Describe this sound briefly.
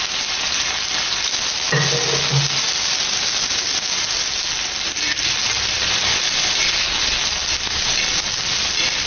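Chopped ginger and green chillies sizzling in hot oil on a flat iron tawa. A metal spatula stirs and scrapes them across the griddle.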